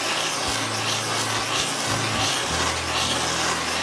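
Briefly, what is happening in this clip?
Gas welding torch flame hissing steadily as it heats a spun brass lamp floor toward a dull red, annealing the work-hardened metal to soften it for further spinning.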